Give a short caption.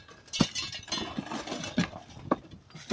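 Broken brick and concrete rubble being tossed out of a pickup truck bed, clattering and crashing onto a rubble pile in repeated irregular impacts.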